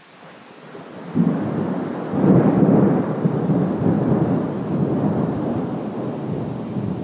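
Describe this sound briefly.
A peal of thunder.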